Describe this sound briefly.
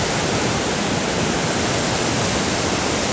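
Creek running high and fast, rushing and churning over rocks in whitewater just below: a steady, loud rush of water.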